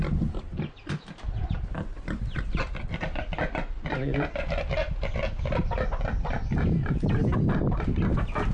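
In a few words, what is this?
chicken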